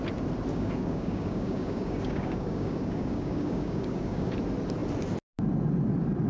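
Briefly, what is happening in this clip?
Airliner cabin noise in cruise flight: the steady rush of engines and airflow heard from a passenger seat.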